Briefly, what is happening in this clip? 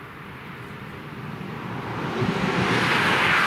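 A car driving at speed on a race track, approaching and passing close.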